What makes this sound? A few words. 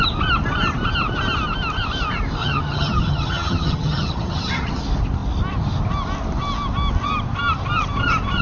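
gull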